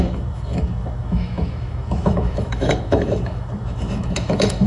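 Small metal tool-post parts being handled and fitted by hand: light rubbing with a few sharp clicks, two of them close together near the end, over a low steady hum.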